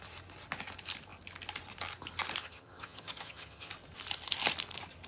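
Cardboard box packaging being handled and opened by hand: irregular rustling and crinkling with small scrapes and clicks of paperboard.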